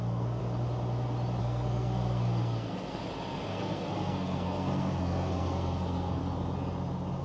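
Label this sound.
truck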